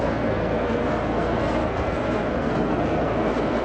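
Volvo B9TL double-decker bus's six-cylinder diesel engine running at steady cruising speed, heard inside the passenger cabin mixed with road and tyre noise as a steady low rumble and drone.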